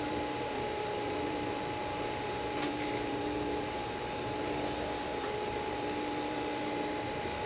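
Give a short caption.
Steady whirring hum and hiss of a Sony CV2000 reel-to-reel video tape recorder running in playback.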